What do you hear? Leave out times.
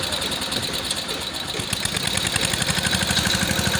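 Mahindra Yuvraj 215 tractor's single-cylinder diesel engine running with a rapid, steady knocking beat.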